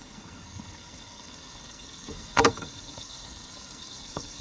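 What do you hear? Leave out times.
Handling noises as a small bass is unhooked by hand.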